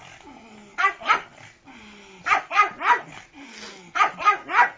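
Pug barking: about ten short barks in quick clusters of two to four.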